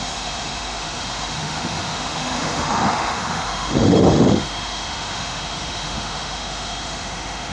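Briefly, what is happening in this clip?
Claas forage harvester and John Deere 6860 tractor running steadily while harvesting maize.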